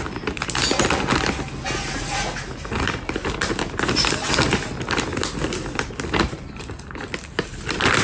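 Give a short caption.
Plastic Zwilling vacuum zip bag of groundbait being handled while its zipper is pressed shut along the top.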